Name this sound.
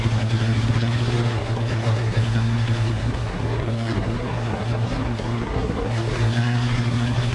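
drone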